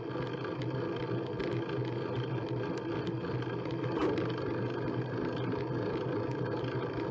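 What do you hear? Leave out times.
Bicycle ridden hard on a concrete path: a steady rush of tyre, wind and frame noise that grows a little louder as the speed builds, with sharp knocks now and then as the wheels cross pavement cracks and joints.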